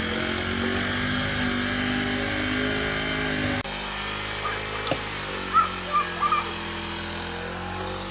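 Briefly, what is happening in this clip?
Backpack petrol brush cutter running as it cuts long grass, its engine pitch repeatedly rising and falling as the throttle is worked.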